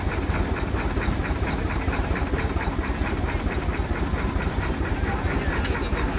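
Advance-Rumely steam traction engine running steadily under belt load while driving a threshing machine, with an even, rapid beat of exhaust chuffs several times a second.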